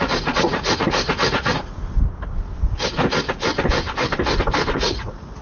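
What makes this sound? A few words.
vacuum pump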